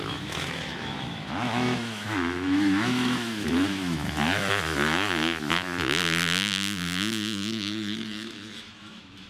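450-class motocross bike engines revving hard and backing off over and over, their pitch swinging up and down as the riders work the throttle through jumps and turns. The engine sound drops away near the end.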